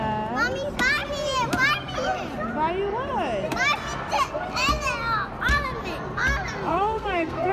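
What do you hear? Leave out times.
Young children's high-pitched voices chattering and squealing, rising and falling in pitch and overlapping one another, with no clear words.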